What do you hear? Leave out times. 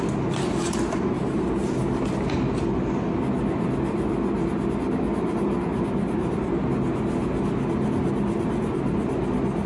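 Crayon scratching and rubbing across paper as a picture is coloured in, over a steady low hum.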